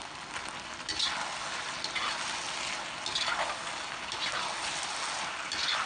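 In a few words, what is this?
stir-fry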